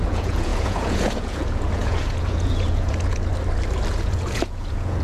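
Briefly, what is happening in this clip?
Wind buffeting the microphone: a steady low rumble under an even rushing hiss, with a few faint clicks.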